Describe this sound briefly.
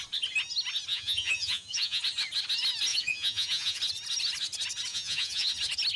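A dense chorus of many small songbirds chirping and twittering over one another without a break. It is a mixed bird-lure recording of bulbuls and flycatchers, played to attract wild small birds.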